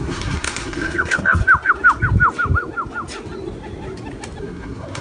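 A bird calling a quick run of about a dozen short high notes, each falling in pitch, about five a second for two seconds, with a few dull low thumps among them.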